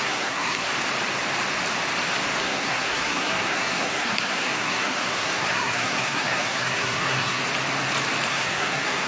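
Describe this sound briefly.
Steady rushing noise, like running water, with a few faint ticks.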